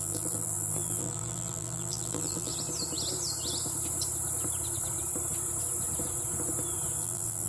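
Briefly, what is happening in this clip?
Steady high-pitched insect chorus of crickets, running without a break.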